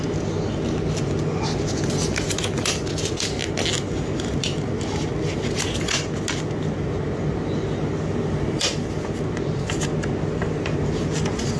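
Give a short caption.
Clear plastic carrier sheet of heat transfer vinyl being peeled by hand off a t-shirt, rustling and crinkling, with scattered sharp crackles.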